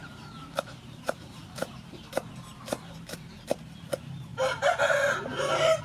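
Cleaver chopping red chilies on a wooden chopping board, sharp knocks about twice a second, then a rooster crows loudly for over a second near the end.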